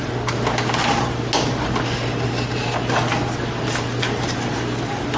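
Scattered light clicks and knocks of kitchen items being handled, the sharpest about a second in, over a steady low hum.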